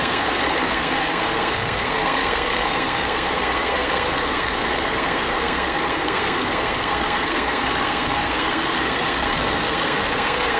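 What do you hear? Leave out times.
Steady rush of wind and tyre rumble from an engineless gravity racer rolling fast down asphalt, with a steady high whine running through it.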